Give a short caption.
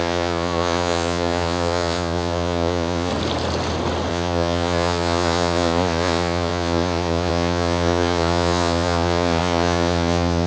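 Motorboat engines running with a steady low drone while waves wash and churn around them.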